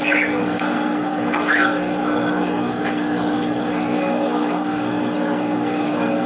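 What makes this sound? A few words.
budgie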